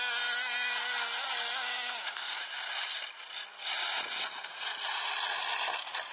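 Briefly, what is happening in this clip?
1/8-scale RC8 off-road buggy with a brushless electric conversion.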